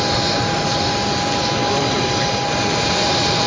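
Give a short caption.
Aircraft jet engine running steadily: a constant whine over a low rumble and hiss.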